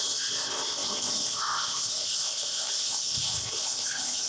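Steady sizzle of hot oil and spices frying in a clay handi on a low gas flame as marinated chicken pieces go in, with a few faint ticks.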